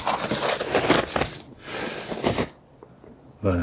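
Close rustling and crunching of someone moving through dry brush, pine needles and old snow, in irregular bursts for nearly three seconds before it stops. A man's voice starts just before the end.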